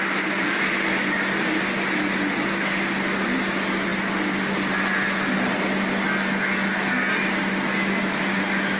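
Steady, loud machinery noise of a running Abbey Etna 4-inch tube mill line on a plant floor, with a constant low hum under it.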